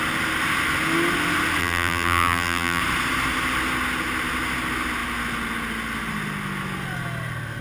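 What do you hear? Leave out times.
Yamaha snowmobile engine running under way.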